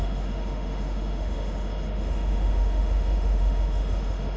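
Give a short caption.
A WDP4D diesel-electric locomotive's EMD 16-cylinder two-stroke engine running, heard inside the cab at low speed: a steady drone with several held tones.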